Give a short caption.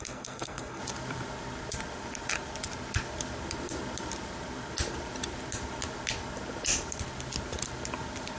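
Steel lock pick clicking and scraping inside the keyway of an American Lock 1100 padlock held under tension in a false set: irregular sharp ticks, some in quick clusters of two or three. Many of them come from the pick catching the warding rather than the pins.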